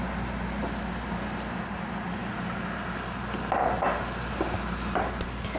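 Stock sizzling steadily in hot pans on a gas range just after being poured in, with a few short scrapes and taps of wooden spoons stirring against the pans, about three and a half seconds in and again near the end.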